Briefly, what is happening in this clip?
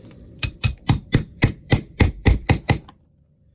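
Hammer striking a steel rivet-setting punch to set a handle rivet cap through leather.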